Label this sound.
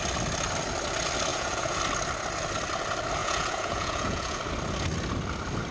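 diesel locomotive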